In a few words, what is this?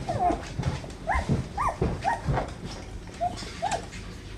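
puppy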